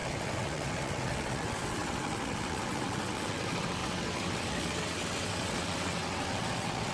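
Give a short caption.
An engine running steadily at idle, with no revving or change in speed.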